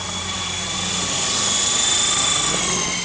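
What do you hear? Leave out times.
Esky Honeybee CP2 electric RC helicopter in flight.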